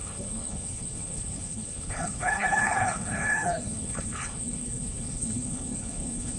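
A rooster crowing once, about two seconds in, the call lasting about a second and a half. Beneath it runs a steady high-pitched insect drone.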